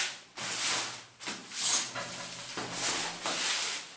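Red nylon carry bag rustling and swishing as the folded playard is pushed into it and the fabric is handled, in several separate swishes.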